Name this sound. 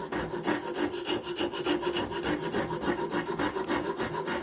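rasp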